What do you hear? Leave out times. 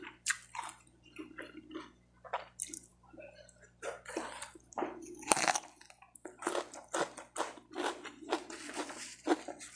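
Close-up chewing and crunching of crisp raw lettuce leaves and fried rice.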